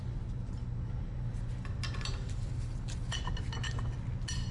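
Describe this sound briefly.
Light metallic clinks and ticks as small nuts and bolts are handled and fitted onto the spider coupling of a fire-hydrant stem.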